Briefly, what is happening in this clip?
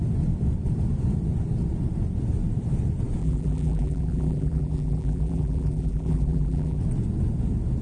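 Cabin noise of an Airbus A330 airliner during takeoff: the jet engines at high power under a loud, steady, deep rumble.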